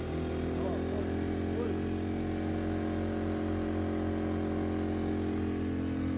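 I-Power SM2000i 2000-watt inverter generator engine running at a steady, even hum, set to low idle (eco mode).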